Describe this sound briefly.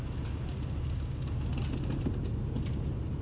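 A fishing boat's engine rumbling steadily at sea, with water rushing and splashing along the hull and scattered sharp clicks.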